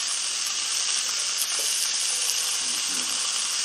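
Steady sizzling of a T-bone steak, cassava balls and yellow pepper strips frying on an open electric contact grill.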